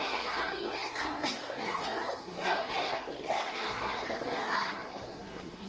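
Many young children talking at once, an overlapping chatter of voices.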